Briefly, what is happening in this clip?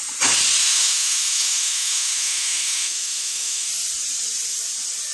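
Pressure cooker on a gas stove letting off steam in a loud, steady hiss.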